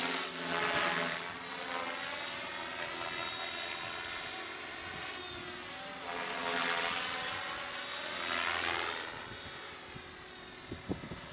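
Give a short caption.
Blade 550X electric RC helicopter in flight: a steady high motor and gear whine over the rotor noise, which swells and sweeps up and down in pitch in waves as the helicopter passes and banks.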